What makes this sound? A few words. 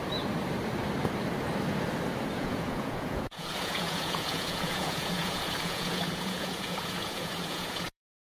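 running water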